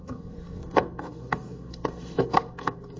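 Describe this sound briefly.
Irregular light clicks and taps of small hardware and hand tools being handled during bus bar installation, over a steady low hum.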